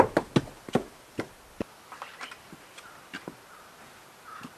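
Wooden one-tooth geta clacking on hard ground in quick steps for about the first two seconds. Then come fainter scattered taps and a light rustle.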